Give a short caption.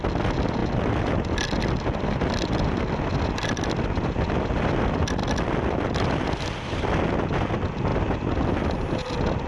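Wind noise on the microphone and road noise from a Kaabo Wolf King GT electric scooter riding along a street, with frequent short knocks from the road surface.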